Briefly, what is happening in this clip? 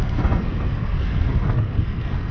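Wind buffeting the microphone of a GoPro on a moving bicycle, a steady low rumble, with the bike's tyres rolling on an asphalt path. Scattered small clicks and rattles come through.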